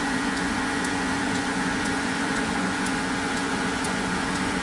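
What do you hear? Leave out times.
Steady hum of a powered-up Kondia B-1050 CNC vertical machining center.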